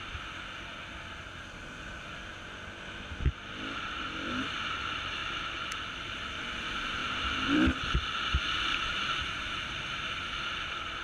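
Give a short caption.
Beta 350 enduro motorcycle engine running while riding a dirt trail, its revs rising briefly a few times, with about seven short knocks scattered through the ride.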